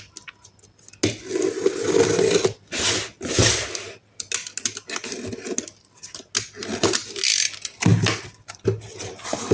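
Utility knife slitting the packing tape and cardboard of a shipping box in several separate scraping strokes, then the tape tearing as the box flaps are pulled open near the end.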